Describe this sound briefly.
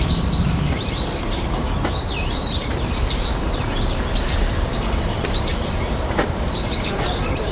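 Small birds chirping again and again in short high chirps over a steady background hiss.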